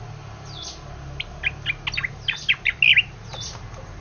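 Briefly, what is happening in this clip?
Cica koreng (striated grassbird) singing.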